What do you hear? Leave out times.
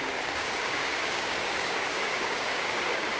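Steady outdoor hiss of woodland ambience.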